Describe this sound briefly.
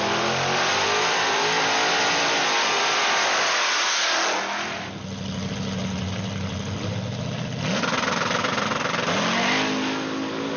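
Supercharged V8 of a Chevrolet Camaro drag car doing a burnout.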